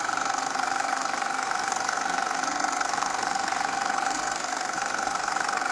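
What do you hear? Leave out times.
Film projector running: a steady, fast mechanical clatter and whir that does not change.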